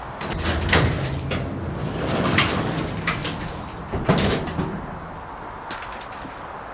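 Metal up-and-over garage door being lifted open: a low rattling rumble lasting a few seconds, with a sharp knock about a second in and a clunk about four seconds in.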